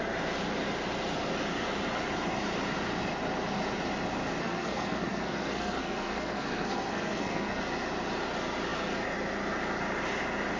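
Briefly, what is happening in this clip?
Propane melting torch running against a crucible of brass, together with a running air compressor: a loud, steady rushing noise with a faint hum under it.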